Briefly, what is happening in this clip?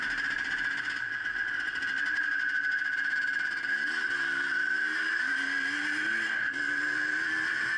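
Yamaha DT 180 single-cylinder two-stroke trail bike engine running under way, its pitch rising and falling repeatedly as the throttle opens and closes, over a steady high-pitched tone.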